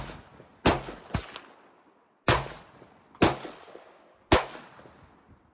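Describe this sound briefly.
Gunfire: about fifteen sharp shots at an irregular pace, some in quick pairs, each trailing off in a short echo.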